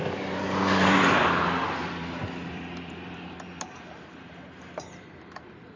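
A motor vehicle passing by: engine and road noise swell to a peak about half a second in, then fade away over the next few seconds. A few sharp light metal clicks follow, from a screwdriver working the bolts of the brush cutter's attachment housing.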